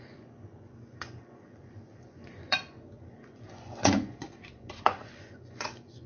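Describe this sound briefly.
Stainless steel bowl and kitchen knife clinking and knocking as grated ginger is mixed by hand and the bowl is shifted and set down. A series of separate sharp knocks.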